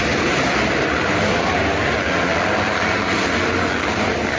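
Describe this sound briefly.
Several dirt bike engines racing together, revving up and down as the riders go over the jumps and through the turns. A loudspeaker voice talks over them.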